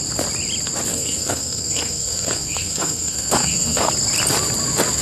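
Footsteps on a dirt path, about two a second, under a steady high-pitched drone of insects.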